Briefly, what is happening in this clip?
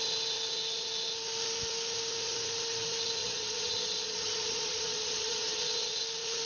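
Electric angle grinder running steadily with a constant high whine, its disc grinding against the steel of a washing machine gearbox.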